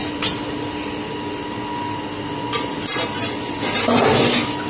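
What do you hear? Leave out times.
Metal kitchen utensils clinking against steel cookware.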